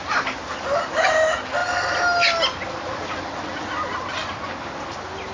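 Chickens clucking, with a rooster crowing once, a held call lasting from about a half to two and a half seconds in.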